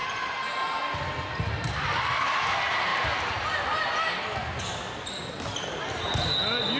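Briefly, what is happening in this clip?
Chatter echoing in a large gym during a volleyball rally, with the thuds of the ball being hit and shoes squeaking on the court.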